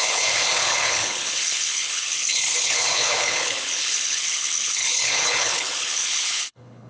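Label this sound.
angle grinder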